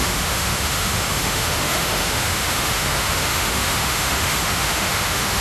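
Steady, even hiss of outdoor background noise, with a short faint blip just after the start.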